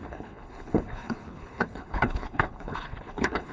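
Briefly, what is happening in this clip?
Metal threaded rod scraping and tapping against metal parts and wiring in a truck's engine bay as it is worked down through a tight gap.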